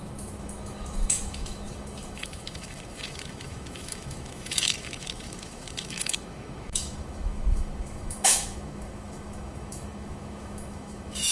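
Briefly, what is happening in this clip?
Ice clinking against a mixing glass as a bar spoon stirs a gin and dry vermouth Gibson cocktail.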